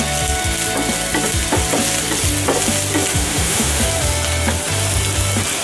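Chopped onion sizzling in hot oil in a non-stick frying pan, stirred with a wooden spatula that scrapes across the pan, as the onion fries toward light brown.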